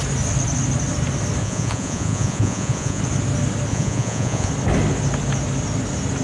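Insects chirring steadily in a high band over a low, steady engine-like hum, with one sharp knock about four and a half seconds in.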